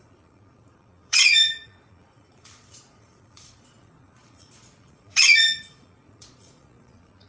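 Alexandrine parakeet giving two loud, harsh screeching calls about four seconds apart, with a few faint short chirps between them.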